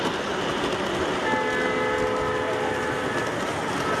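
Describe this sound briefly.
Model freight train with a diesel locomotive running close by, its wheels rolling steadily on the track.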